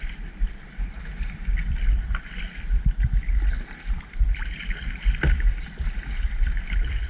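Paddling a kayak: water splashing and lapping at the paddle and hull over a gusty low rumble on the microphone, with a few sharp clicks.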